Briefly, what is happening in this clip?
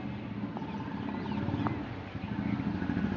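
A vehicle engine running nearby and growing louder, over many small birds chirping.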